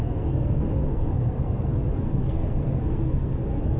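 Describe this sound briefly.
A car driving at steady road speed: an even, low noise of engine and tyres on asphalt that holds level throughout.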